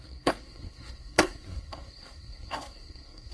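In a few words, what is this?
hand tool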